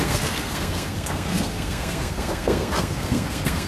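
Soft footsteps and shuffling of a small group walking slowly across a carpeted room, with a few faint knocks and rustles over a low hum of room noise, one knock a little louder about two-thirds of the way through.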